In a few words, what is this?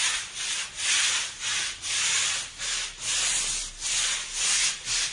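scrub brush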